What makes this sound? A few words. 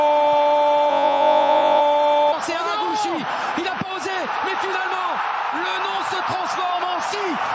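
stadium crowd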